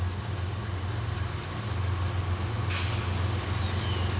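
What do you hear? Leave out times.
Union Pacific diesel locomotives' engines rumble as they approach and pass, loudest mid-way.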